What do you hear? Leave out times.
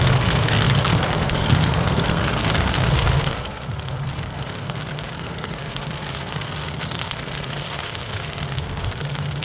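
Wind buffeting the microphone.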